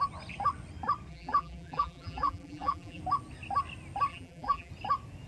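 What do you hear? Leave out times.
White-breasted waterhen calling.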